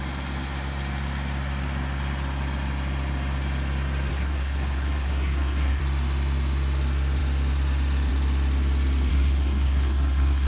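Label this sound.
car engine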